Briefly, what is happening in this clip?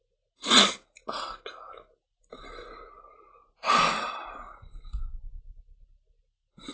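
A man sighing and breathing out heavily several times.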